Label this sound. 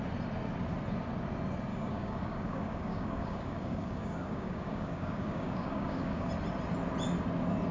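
boat engine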